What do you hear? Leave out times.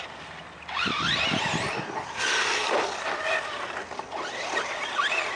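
Electric RC truck on a 4S LiPo, its motor whining up and down in pitch with the throttle as it drives over dirt and gravel, with tyre and gravel noise and scattered short thuds from jump landings.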